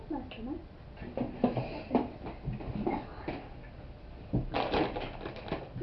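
Rustling and crinkling of packaging being handled, in a string of short crackles that grow busiest near the end, with soft voices in the first second.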